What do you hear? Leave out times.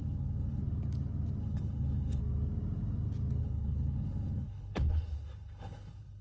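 A car engine idling with a steady low rumble.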